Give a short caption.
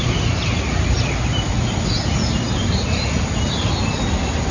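Small birds chirping on and off over a steady low outdoor rumble.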